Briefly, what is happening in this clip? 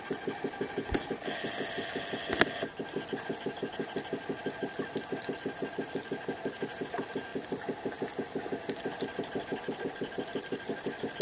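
Lens motor of a Panasonic Lumix TZ10, picked up from inside its sealed underwater housing.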